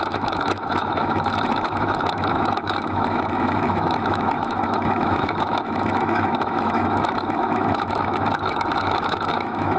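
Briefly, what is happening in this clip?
Steady rushing noise of wind on the microphone and wheels rolling over the dirt and leaf-covered trail as a dog-pulled rig moves at speed.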